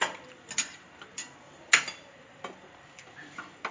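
Hot aluminium kadai with a little cooking oil in it, giving irregular sharp ticks and crackles, about eight over four seconds, the loudest about two seconds in.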